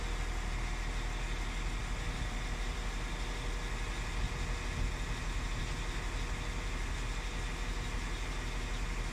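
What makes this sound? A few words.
diesel train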